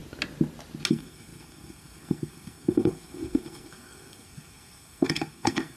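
Small plastic clicks and knocks from hands fitting the antennas onto the plastic magnetic antenna base of an ASUS PCE-AC68 Wi-Fi card. The handling noises come scattered and irregular, with a quick cluster of several clicks a little after four and a half seconds in.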